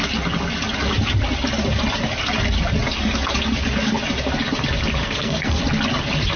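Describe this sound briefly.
Water running and trickling from a black plastic water hose as it is joined to pipe fittings, splashing onto wet ground.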